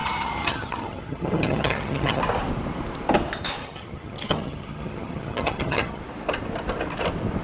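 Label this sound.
power tool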